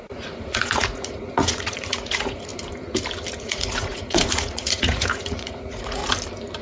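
Raw seasoned chicken pieces being tossed and turned in a bowl with a utensil: uneven wet squishing and slapping with sharp clicks. It starts about half a second in and stops suddenly near the end.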